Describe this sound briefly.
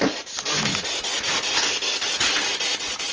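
P-SB7 spirit box sweeping through radio stations.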